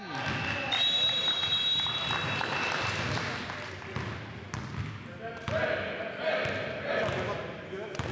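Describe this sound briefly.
Indoor basketball game in a gymnasium: a basketball bouncing on the hardwood court amid indistinct voices of players and spectators.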